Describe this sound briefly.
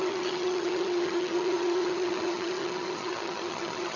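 A single steady, pure drone tone of the dance's accompaniment, held throughout.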